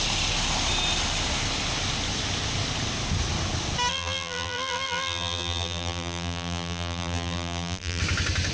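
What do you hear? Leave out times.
Vehicles driving slowly through floodwater on a road, a steady wash of water and traffic noise.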